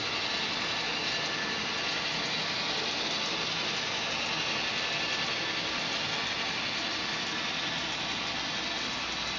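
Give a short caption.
Model train of covered hopper cars rolling along the layout track.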